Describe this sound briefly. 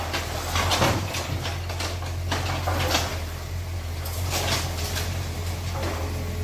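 Yanmar mini excavator's diesel engine running steadily while its bucket breaks down brick walls.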